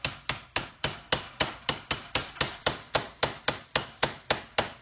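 Rapid, even tapping on a rebuilt starter motor's housing with a hand tool, about four sharp taps a second, seating the housing down over the armature.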